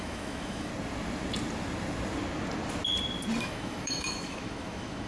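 Spoon and fork clinking against a bowl: a few sharp, ringing clinks, the loudest about three and a half seconds in. Underneath is a steady hum of room noise.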